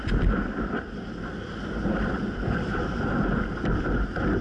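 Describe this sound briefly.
Surf and choppy water sloshing around a camera held at the surface, with wind buffeting the microphone.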